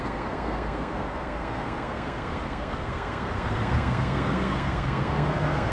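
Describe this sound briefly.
City street traffic: a steady wash of passing cars.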